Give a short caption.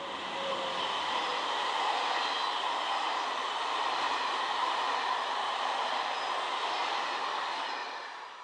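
Electric-hauled passenger train of Corail coaches passing close by at speed.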